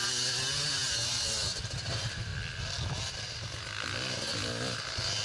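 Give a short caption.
Dirt bike engine under way, its revs rising and falling again and again as the rider accelerates and shifts gears.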